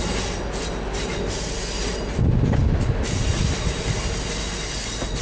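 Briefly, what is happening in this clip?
Passenger train coaches running at speed through a curve, heard from an open window: a continuous rush of wheel and rail noise with a high, steady squeal from the wheels in the bend, and a few sharp knocks from rail joints.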